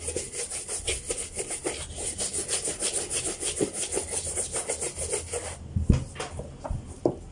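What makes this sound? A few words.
shoe buffing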